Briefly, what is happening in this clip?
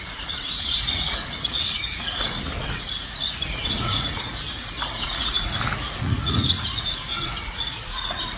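Flock of Gouldian finches chattering in an aviary: many short, high chirps and tweets overlapping throughout, with irregular low rumbles underneath.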